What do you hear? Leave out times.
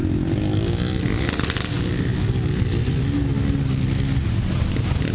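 Large ex-military truck's engine running hard and revving, its pitch rising and falling, while it pulls a stuck pickup out of a mud hole on a tow strap.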